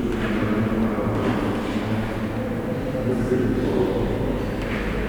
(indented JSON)
{
  "title": "Sé, Guarda Municipality, Portugal - Sé da Guarda",
  "date": "2011-06-29 15:28:00",
  "description": "Sé da Guarda (cathedral), resonant space, people talking and walking, stereo, zoom h4n",
  "latitude": "40.54",
  "longitude": "-7.27",
  "altitude": "1032",
  "timezone": "Europe/Lisbon"
}